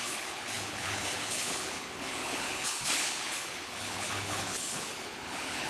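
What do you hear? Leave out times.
A pneumatic wire mesh welding machine running while it welds ribbed steel bars into reinforcing mesh.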